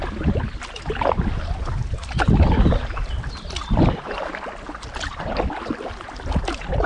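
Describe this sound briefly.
Canoe paddle dipping and pulling through calm creek water in uneven strokes, with splashes and drips, and several louder low bumps along the way.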